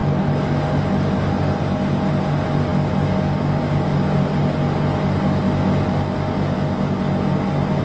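Outdoor unit of an R410A heat-pump split air conditioner running in heating mode, compressor and outdoor fan going together as a steady hum with a faint steady tone above it. The fan is running again after cutting out at high pressure, and the high-side pressure is climbing.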